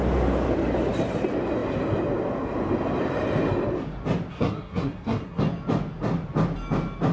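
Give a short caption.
Passenger railcars rolling close by with a steady roar of wheels on rail.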